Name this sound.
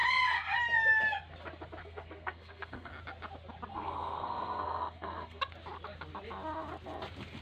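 rooster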